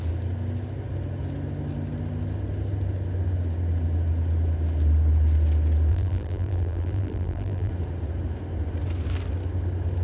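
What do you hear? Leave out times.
Car cabin noise from inside a moving car: a steady low road-and-engine rumble.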